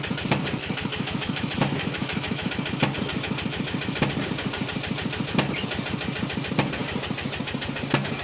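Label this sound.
rice pounder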